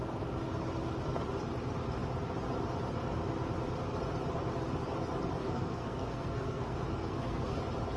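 Steady machine hum with several held tones over a constant hiss, unchanging throughout.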